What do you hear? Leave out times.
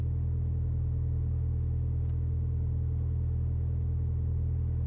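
Single-engine piston airplane's engine and propeller running at taxi power, heard from inside the cockpit.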